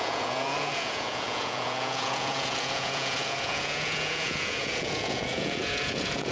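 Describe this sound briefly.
Snowmobile engine running as it is ridden around, its note rising and falling as it speeds up and slows.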